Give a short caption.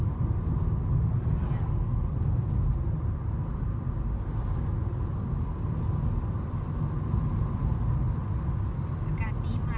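Car cabin noise while driving at a steady speed on a country road: a continuous low rumble of engine and tyres heard from inside the car.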